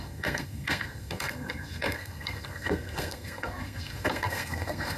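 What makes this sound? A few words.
plastic parts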